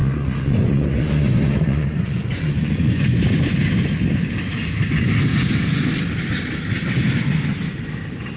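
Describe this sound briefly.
Freight train of tank cars rolling past with a steady low wheel rumble and rail clatter.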